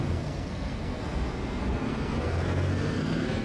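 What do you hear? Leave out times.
City street traffic on a busy avenue: cars and motorcycles driving past.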